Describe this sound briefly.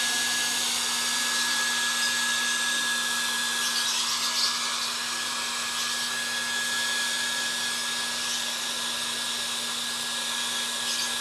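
Electric hair dryer running steadily, a rush of air with a constant high whine and low hum, blowing a Persian cat's fur dry after its bath.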